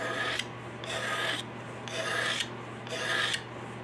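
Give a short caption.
Repeated hand strokes smoothing a curly maple rifle stock.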